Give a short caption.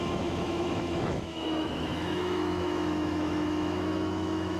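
Snowmobile engine running steadily under way.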